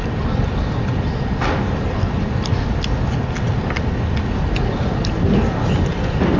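Steady low background rumble of a city street, with scattered light clicks and taps from eating with chopsticks.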